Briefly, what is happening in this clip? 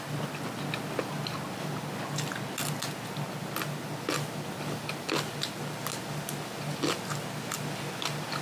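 A person biting and chewing food close to the microphone.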